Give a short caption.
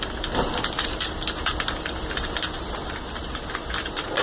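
A metal toy cap gun being handled and worked, giving faint, irregular light clicks and rattles.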